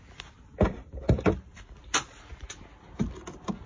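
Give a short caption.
About half a dozen sharp clicks and knocks of hands handling plug connectors and wiring inside an RC boat hull while fitting a battery.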